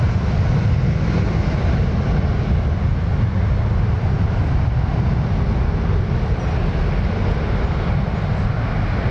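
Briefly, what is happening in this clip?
Boeing 737's twin turbofan jet engines spooling up for takeoff.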